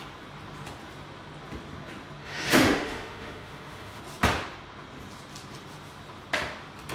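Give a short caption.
Knife and meat knocking on a plastic cutting board as meat is cut off the bone.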